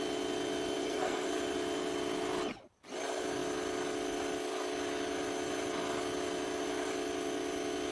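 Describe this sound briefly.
Pressure washer running steadily: the motor and pump hum, and water spray hisses from the wand against wooden fence boards.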